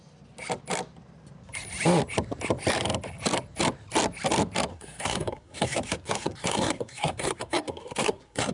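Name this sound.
knocks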